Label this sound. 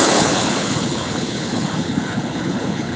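jet airliner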